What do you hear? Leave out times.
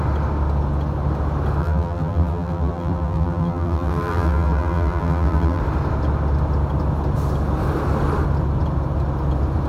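Engine and road noise of a moving vehicle, a steady low drone heard from the vehicle the recording is made in.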